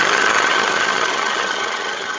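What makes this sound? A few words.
machine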